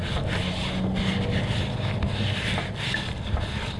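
A paper towel rubbed around inside a pressure washer pump's metal housing by a gloved hand, wiping out the oil: a soft, uneven rubbing.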